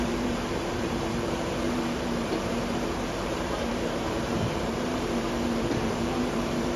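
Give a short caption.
Caterpillar 335F excavator's diesel engine and hydraulics running steadily as it works its bucket in the trench: a steady hum that fades in and out over an even wash of machine noise.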